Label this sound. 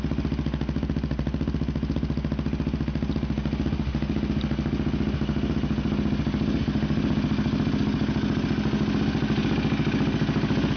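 ATV engine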